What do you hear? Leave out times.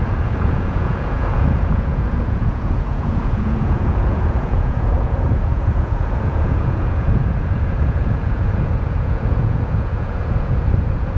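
Steady road noise from a car driving in city traffic: a heavy, continuous rumble of tyres and engine.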